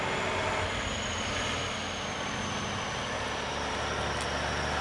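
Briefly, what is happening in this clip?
Cummins N14 inline-six diesel in a dump truck pulling a loaded equipment trailer, running under load as it drives past.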